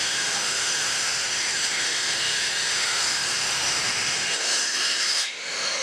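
Skil circular saw with a diamond turbo-rim blade cutting through a granite countertop slab with water: a steady, loud grinding whine of the blade in stone. About five and a half seconds in it dips briefly, then carries on with a slowly falling whine.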